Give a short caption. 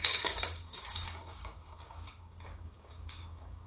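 Seac Sting speargun being handled while its monofilament shooting line is rigged.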